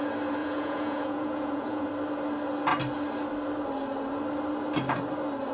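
Servonaut SMB sound module playing a steady diesel excavator engine hum through the speaker of a Magom hydraulic RC excavator, with a high hiss that switches on and off as the arm moves. Two sharp clicks come about two and a half and four and a half seconds in.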